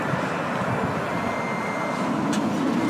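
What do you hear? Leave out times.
Steady road traffic noise from a busy street, a continuous even rush with no distinct events.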